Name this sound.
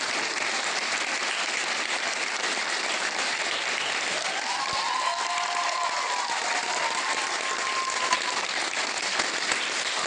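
applause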